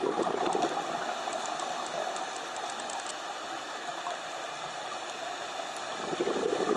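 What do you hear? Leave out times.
Underwater breathing through a scuba regulator.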